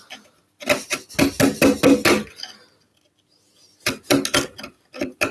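A wide bench chisel paring waste from a halving joint by hand, giving runs of short, crisp cutting strokes with a pause of about a second and a half in the middle. The strokes take off the last of the waste down to the shoulder line.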